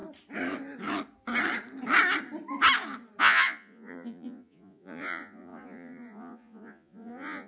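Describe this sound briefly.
Old English Sheepdog puppies, nearly four weeks old, yapping and play-growling.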